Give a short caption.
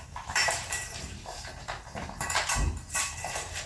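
French bulldog eating fast from a stainless steel bowl: a dense run of irregular clicks and clinks of its mouth and food against the metal bowl.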